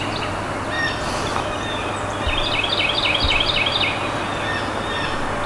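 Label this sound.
songbird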